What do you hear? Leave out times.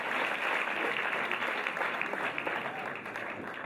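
Theatre audience applauding.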